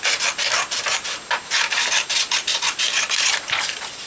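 Scissors cutting a sheet of paper: an irregular run of short snips, a few each second.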